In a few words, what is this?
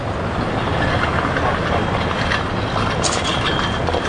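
ambient noise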